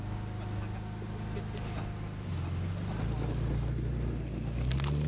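Rock crawler engine running under load. Its pitch drops about two and a half seconds in, then it revs up near the end, with a few sharp knocks just before.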